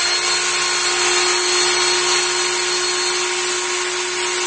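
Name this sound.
knife sharpener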